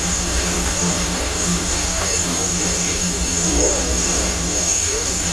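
A loud, steady electrical mains hum that runs without change, with faint indistinct voices murmuring beneath it.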